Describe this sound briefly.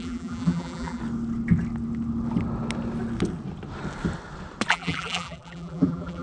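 Small fishing boat on the water.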